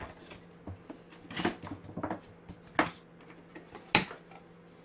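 Cardboard box being handled and opened: short rustles and scrapes of the flaps and packaging, with a few sharp knocks. The loudest knock comes about four seconds in.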